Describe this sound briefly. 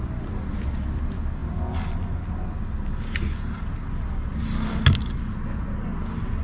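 A large kitchen knife filleting a striped bass on a plastic cooler lid: short scrapes and clicks as the blade cuts along the ribs and taps the lid.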